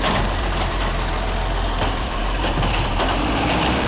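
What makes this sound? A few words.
truck engine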